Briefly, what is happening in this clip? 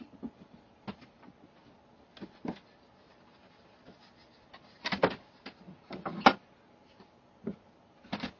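Wooden parts of a rocking chair knocking, tapping and rubbing as they are pushed by hand into notched joints: irregular short knocks and clicks, a few of them louder.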